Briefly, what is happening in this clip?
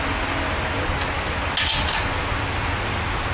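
Metal clicks and clanks from a brake caliper and pads being fitted over a new brake rotor.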